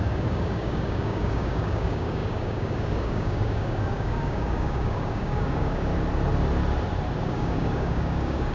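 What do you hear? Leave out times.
Steady low rumble of vehicle traffic and running engines, with no single event standing out.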